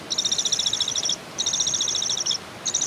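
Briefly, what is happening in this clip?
Parakeet chicks begging at the nest.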